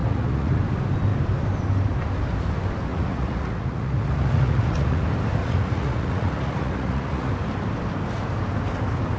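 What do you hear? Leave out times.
Low, steady rumble of a large ro-ro passenger ferry's diesel engines as it sails out past close by, with a haze of harbour noise.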